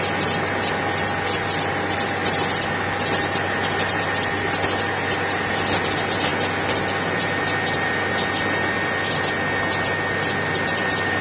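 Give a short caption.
Helicopter turbine engine and rotor running steadily, a constant high whine over dense noise and a low drone.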